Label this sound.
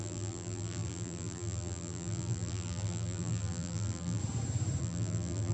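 vehicle engine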